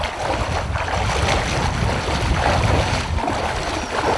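Shallow river water sloshing and splashing irregularly around a landing net holding a trout, with a steady rumble of wind on the microphone.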